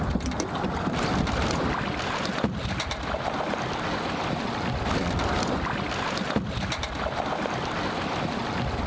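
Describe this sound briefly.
Personal watercraft (jet ski) engines running at low speed on the water, the low engine note coming and going, with wind on the microphone.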